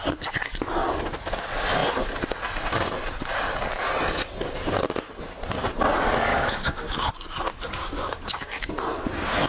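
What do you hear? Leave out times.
Soft freezer frost and ice being scraped and crunched: a dense, continuous crackling with a few brief dips.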